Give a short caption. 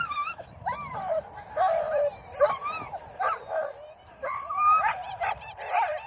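A team of harnessed sled dogs whining and yipping over one another in many overlapping rising-and-falling cries, the excited noise of dogs eager to run.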